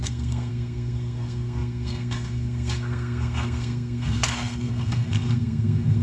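Kitten digging in loose litter in a plastic tub: soft, scattered scraping strokes, over a steady low hum.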